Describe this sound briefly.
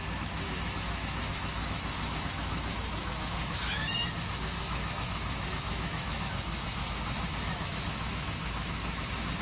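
A 598 cubic-inch supercharged V8 idling steadily, with a belt-driven blower on top.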